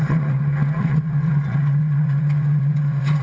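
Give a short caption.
Scorpion automated side-loader refuse truck running with a steady low hum from its engine and hydraulics while the automated arm lifts and empties a wheeled cart into the hopper and the packer blade sweeps the load into the body.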